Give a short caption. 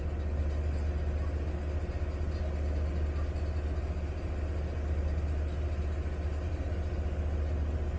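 Passenger ferry's engine running with a steady deep drone as the boat cruises, heard from its deck.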